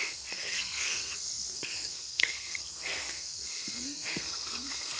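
Steady high chirring of insects, with faint distant voices talking in the second half and a single sharp click about halfway through.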